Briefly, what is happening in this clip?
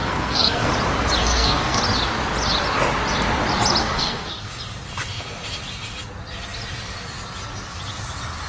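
Outdoor ambience of small birds chirping over a steady background hiss.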